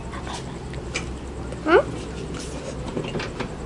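A dog yelps once, a short sharply rising cry about two seconds in, over faint clicks of a fork and eating sounds.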